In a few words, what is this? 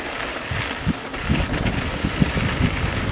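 wind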